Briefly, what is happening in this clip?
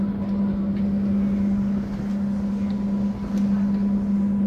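Small car ferry running underway: a steady engine drone with a constant low hum and a fainter higher whine.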